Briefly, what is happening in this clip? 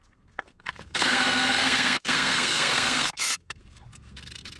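Cordless drill driving a hole saw into the quarter-inch wall of 5-inch square steel tubing.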